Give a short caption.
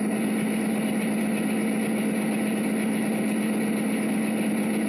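Freight train going by: a steady engine drone with a constant hum and rolling noise as the cars pass.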